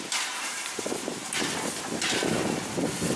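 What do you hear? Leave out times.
LSWR O2 Class 0-4-4T steam tank locomotive 'Calbourne'.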